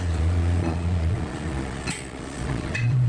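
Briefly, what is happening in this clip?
Clicks, clinks and knocks of dish-rack rods and parts being handled and fitted together, over a steady low hum.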